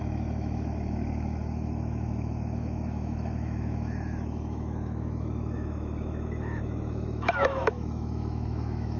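Tractor's diesel engine running steadily while ploughing, a low even hum. A short loud call cuts in about seven seconds in.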